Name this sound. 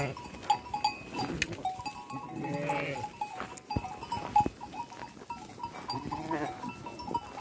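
sheep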